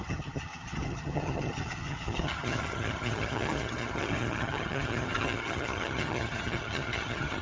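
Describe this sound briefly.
Kubota tractor's diesel engine running steadily as it drives a mini round baler through straw, with a steady high whine over the engine.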